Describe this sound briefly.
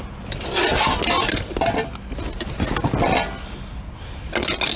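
Junk being shifted by hand in a curbside scrap pile: cardboard and other items rustling and scraping.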